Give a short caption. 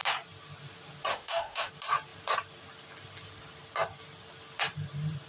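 A metal utensil scraping and clinking against a wok while stir-frying cabbage: about eight short, sharp strokes at irregular intervals.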